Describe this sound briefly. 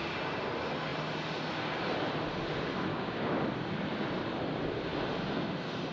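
Fixed-wing aircraft engines running.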